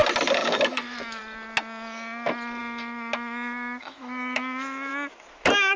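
A voice holding a buzzing hum on one steady low note close to the microphone. It breaks off briefly once and resumes a little higher. A rustling handling noise comes before it, and a few light taps fall over it.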